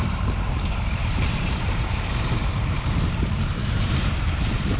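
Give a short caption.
Diesel tractor engine running steadily close by, with wind buffeting the microphone.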